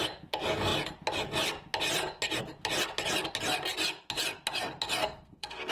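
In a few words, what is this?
file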